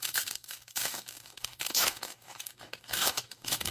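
Foil wrapper of a 2024 Topps Series 1 baseball card pack being torn open and crinkled by hand, in irregular rips with louder bursts about one, two and three seconds in.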